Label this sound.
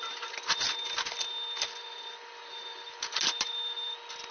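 angle grinder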